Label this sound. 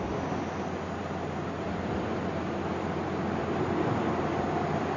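wind and waves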